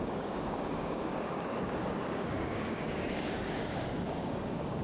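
Steady wind rumbling on a GoPro's microphone, mixed with the wash of small waves over a shallow sand flat.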